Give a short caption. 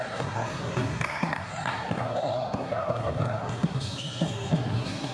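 Live sound of a basketball game in an echoing gym: the ball bouncing and hitting the court, sneakers squeaking on the hardwood, and players and spectators calling out indistinctly.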